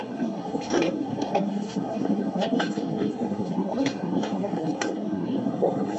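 A cockatoo's beak clicking and scraping on an aluminium Pepsi can as it tips the can up to drink, heard as scattered light clicks and taps over a steady hum.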